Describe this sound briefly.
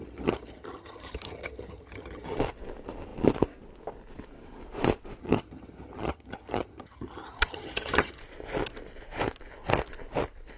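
Frozen shaved ice being bitten and chewed, heard close up on a clip-on microphone: a dense run of sharp, irregular crunches and crackles.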